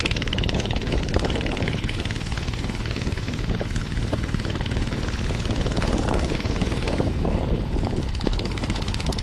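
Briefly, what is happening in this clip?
Wind buffeting the camera's microphone.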